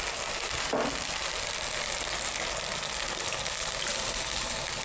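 Fresh milk pouring in a stream into a hot pan of bubbling butter and cream, with a steady sizzle throughout. A short sharp sound stands out about a second in.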